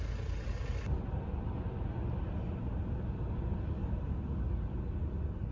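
Steady low rumble of outdoor vehicle traffic, with no distinct events; the hiss above it changes abruptly about a second in.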